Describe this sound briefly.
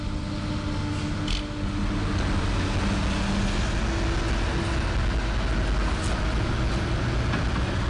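Komatsu PC220LC excavator's diesel engine running under hydraulic load while chunks of broken concrete clatter and bang into the steel bed of a dump truck.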